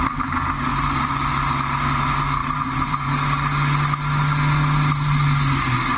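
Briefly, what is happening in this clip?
Sports racer's engine heard onboard, holding steady revs for most of the stretch.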